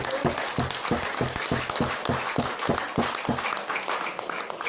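A small group clapping, many hands beating fast and unevenly, gradually getting quieter.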